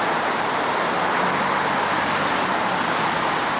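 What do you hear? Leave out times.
Steady, even rush of a thunderstorm's wind and heavy rain, without thunder.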